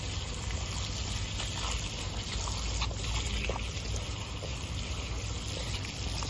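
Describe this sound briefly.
Water running from an open garden hose and spraying onto grass, a steady hiss that does not let up, with a few faint short clicks.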